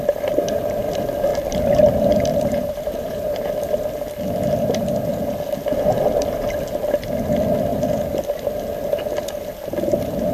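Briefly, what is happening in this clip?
Muffled underwater water noise picked up by a camera in its waterproof housing.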